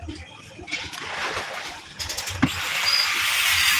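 A few light metal clicks and taps as engine casing parts are handled and seated by hand. From about three seconds in, a steady hiss takes over and is the loudest sound.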